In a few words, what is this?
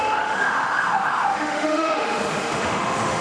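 siren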